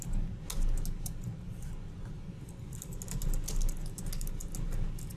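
Typing on a computer keyboard: scattered key clicks, with a quicker run of keystrokes about two and a half to three and a half seconds in, over a low steady background hum.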